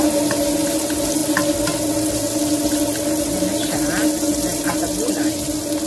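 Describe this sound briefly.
Sliced onions and garlic frying in oil in a nonstick wok, a steady sizzle, with a few sharp taps of a spoon against the pan.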